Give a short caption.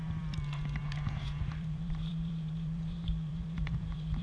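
Footsteps and gear rattle as a player runs and drops in grass, with irregular knocks and clicks of handling on the worn camera over a steady low hum.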